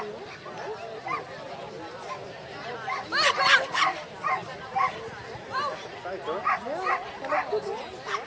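A dog barking in short, quick barks from about three and a half seconds in, at roughly two a second, loudest at the first burst, with voices in the background.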